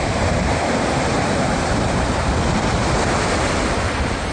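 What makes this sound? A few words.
ocean waves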